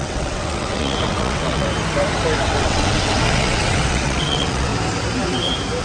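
Street traffic: the engines of passing cars, taxis and motorbikes running, a little louder in the middle, with voices in the background.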